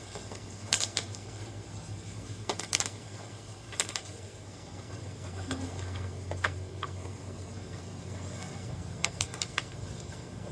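Bubble wrap being popped by hand: sharp pops, some single and some in quick clusters of two to four, irregularly spaced, over a low steady hum.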